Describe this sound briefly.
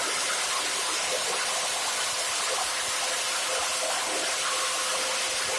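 Plastic scrap grinder for PET bottles running steadily: an even rushing noise with a constant whine, and irregular crunching as bottles fed into its hopper are cut up by the rotating blades.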